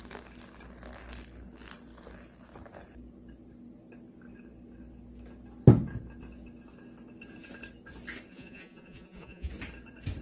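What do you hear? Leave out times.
Brewed coffee trickling faintly from a pour-over dripper into a glass server.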